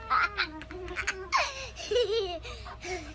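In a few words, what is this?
laughter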